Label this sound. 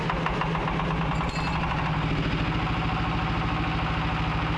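diesel generator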